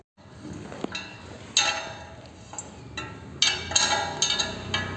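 Sharp metallic clinks and taps, irregular, about a dozen with a brief ring after each. They come from a hand tool and the 10 mm expansion bolts on the mild-steel angle as the bolts are set and tightened. The loudest clinks come about two seconds in and again around four seconds.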